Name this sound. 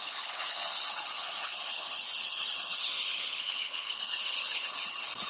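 band saw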